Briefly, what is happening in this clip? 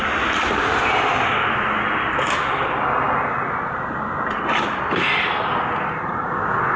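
A motor vehicle passing by.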